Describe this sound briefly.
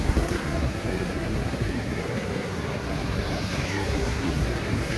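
Ocean surf breaking on a beach, with wind buffeting the microphone in a low, fluttering rumble.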